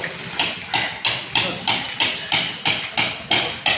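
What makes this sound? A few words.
hammer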